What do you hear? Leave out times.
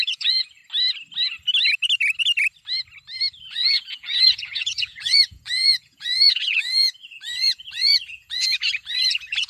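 Sooty-headed bulbul held in the hand, screaming harsh distress calls in a rapid, unbroken series of short notes. These are the 'kejepit' screams of a gripped bird, used as a lure call to draw in other bulbuls.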